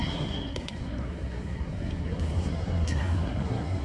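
Steady low rumble of outdoor city ambience, with a couple of brief clicks and faint voices.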